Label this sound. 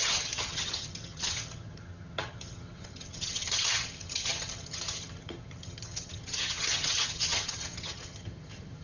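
card pack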